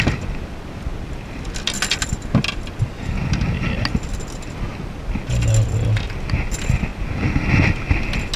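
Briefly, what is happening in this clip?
Fishing rods and spinning reels being handled in a bass boat: irregular light clinks, clicks and knocks of rod and reel against the boat's seats and rod storage, with a few short rattling clatters.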